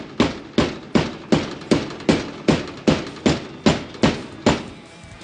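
Rubber mallet pounding on a Bobcat excavator's hydraulic swivel joint held in a bench vise: a steady run of about a dozen sharp blows, roughly two and a half a second, stopping near the end. The blows are knocking the joint's inner part out through the bottom of its housing.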